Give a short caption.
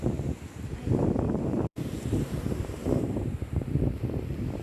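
Wind buffeting a phone's microphone on a beach, a loud, rough rumble with crackles from the phone being handled and turned.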